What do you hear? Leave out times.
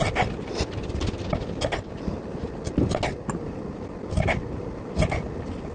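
Chef's knife slicing green tomatoes on an end-grain wooden butcher-block cutting board: irregular sharp knocks as the blade cuts through and strikes the board, about a dozen in all.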